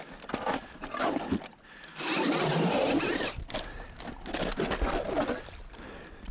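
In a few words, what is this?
ice auger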